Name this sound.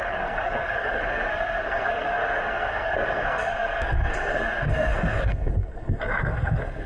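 boat engine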